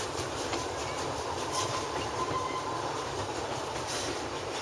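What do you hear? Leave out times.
Steam train's passenger car running along the track, heard from an open car: a steady rumble and rattle.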